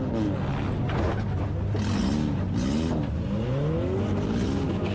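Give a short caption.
Compact demolition derby car's engine revving up and down over and over.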